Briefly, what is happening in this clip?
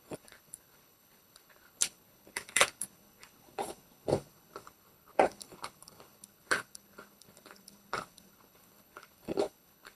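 Irregular sharp cracks and crunches of a chalk-coated baked clay ball being picked apart with a thin metal tool and bitten.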